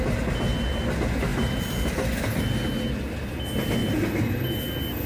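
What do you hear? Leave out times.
Trains passing at close range.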